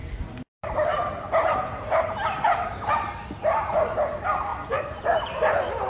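A dog barking and yipping over and over, about two short barks a second. It starts right after a brief silent gap under half a second in.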